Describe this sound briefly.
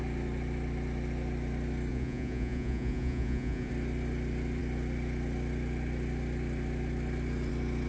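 Kohler engine driving a fire pump skid, running steadily at constant speed under load, with the hiss of a water jet from a fire hose.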